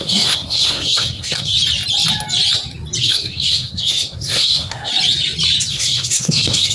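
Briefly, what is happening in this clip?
Many small birds chirping continuously in the background.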